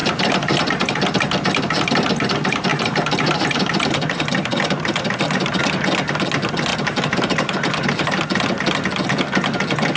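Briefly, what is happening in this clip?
Early Märklin toy hot air (Stirling) engines running, a steady, fast, light metallic clatter from their moving mechanism.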